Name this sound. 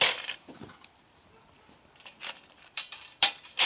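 barbecue grill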